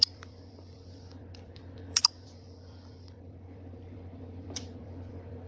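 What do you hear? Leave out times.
A few sharp clicks at a computer.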